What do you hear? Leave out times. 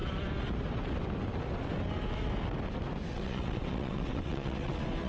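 Shifter kart's two-stroke engine running hard on track, its pitch climbing and dropping as it accelerates and shifts gears, over a loud, steady rush of noise.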